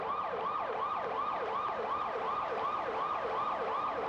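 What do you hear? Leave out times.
Police car siren on a fast yelp.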